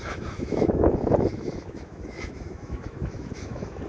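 Wind buffeting the microphone over street traffic noise, with a louder swell about a second in.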